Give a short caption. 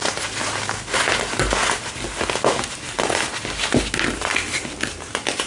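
Dried, moulded baking soda block squeezed and crushed by hand, crumbling with many dry, sharp crunches and crackles.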